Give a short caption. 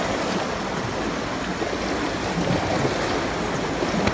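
Steady rush of a fast-flowing river, with water splashing around elephants' legs as they wade across.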